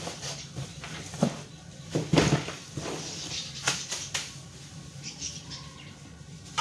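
Cardboard box flaps and plastic bags rustling and knocking as a gloved hand rummages in a box, with the sharpest knocks about one and a half to two and a half seconds in and another near the end, over a steady low hum.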